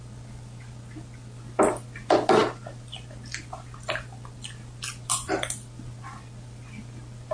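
A person eating cereal with a spoon from a bowl, chewing between mouthfuls. Sharp clicks come in a loud cluster about two seconds in, again midway and once near the end.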